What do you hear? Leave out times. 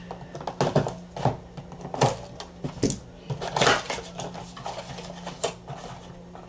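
A cardboard Panini Mosaic blaster box of trading cards being opened by hand: irregular taps, scrapes and rustles of the packaging.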